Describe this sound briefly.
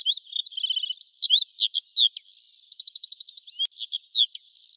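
Songbirds singing without a break: quick high chirps, short trills and whistled notes sliding up and down.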